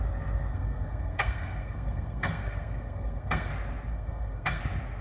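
Low rumble of a slow-moving diesel locomotive with four sharp metallic clanks, evenly spaced about a second apart, beginning about one and a half seconds in.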